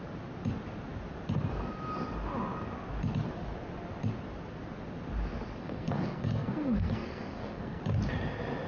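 About a dozen faint computer-mouse clicks, scattered and some in quick pairs, over near-silent room tone.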